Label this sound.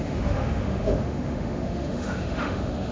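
train doors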